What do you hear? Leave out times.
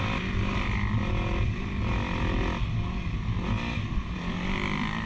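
Dirt bike engine running under the rider, its pitch rising and falling as the throttle is opened and eased along the trail, with wind noise on the microphone.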